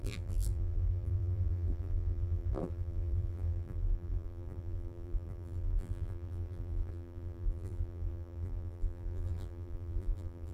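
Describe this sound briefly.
Light clicks and taps of a plastic spudger and small iPhone 14 Pro parts being handled.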